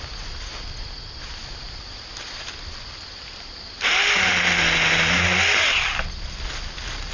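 Saker 4-inch mini cordless electric chainsaw starting about four seconds in and running for about two seconds as it cuts through a thin poplar sapling at its base, the motor pitch sagging briefly under load. Crickets or other insects keep up a steady high trill underneath.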